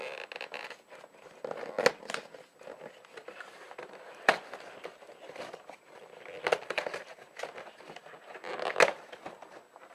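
A cardboard box being forced open by hand: irregular crackling, crinkling and tearing of cardboard and packing, with the sharpest cracks about two, four and a half and nine seconds in.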